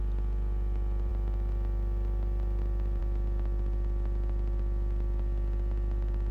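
Steady electrical mains hum with a faint hiss, unchanging throughout; no other sound.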